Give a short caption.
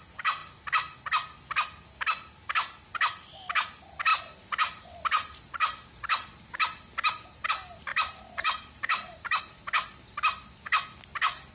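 Lure calls of a male green junglefowl.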